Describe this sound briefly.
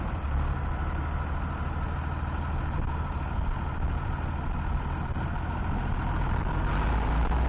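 Massey Ferguson 6170 tractor's 6.0-litre six-cylinder diesel engine running steadily and loud.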